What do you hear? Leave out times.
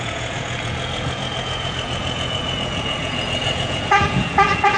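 Volvo Steyr SL12 city bus pulling away with its diesel engine running and a high drivetrain whine that slowly falls in pitch.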